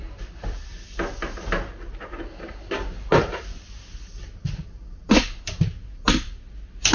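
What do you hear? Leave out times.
Tent fabric rustling as a crossover pole is fed through the sleeve on top of the tent.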